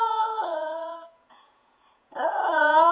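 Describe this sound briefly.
A dog howling.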